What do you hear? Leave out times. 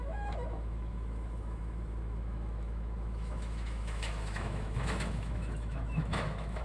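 Diesel engine of a JCB 3DX backhoe loader running steadily while it digs earth.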